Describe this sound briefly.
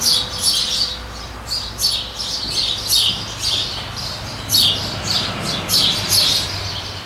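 Small birds chirping.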